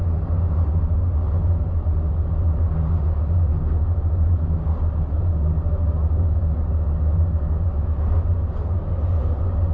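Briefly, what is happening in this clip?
Prague tram running, heard from inside the car: a steady low hum and rumble of the motors and wheels on the rails.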